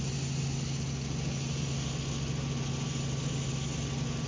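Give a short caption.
Steady drone of a Robinson R44 piston helicopter in cruise flight, heard from inside the cabin: a constant low engine and rotor hum over an even rush of air noise.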